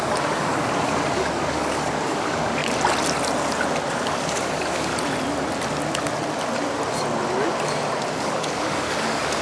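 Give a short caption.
Even rushing noise of river water and wind around a canoe on the move.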